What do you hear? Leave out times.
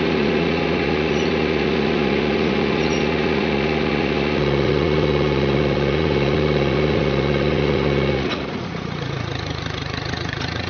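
Mercury 60 outboard running on flush muffs fed by a garden hose, held at about 2000 rpm in gear with a steady engine note.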